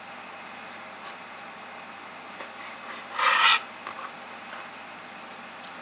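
A single short rasping scrape on a cutting board, about half a second long and midway through, as raw squid is handled and cut on it; otherwise only faint background.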